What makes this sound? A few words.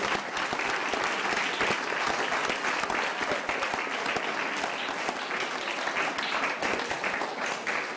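applause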